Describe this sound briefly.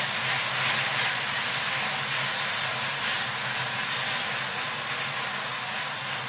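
Five hand-cranked wire-cage lottery drums spinning, the numbered balls inside tumbling and clattering in a steady, dense rattle.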